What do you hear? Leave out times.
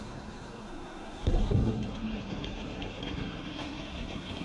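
HO scale model train running along its track, a steady rolling rumble with a high motor whine, picked up close by the camera riding on the train.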